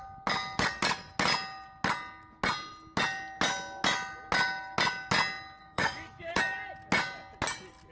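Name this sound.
gunfire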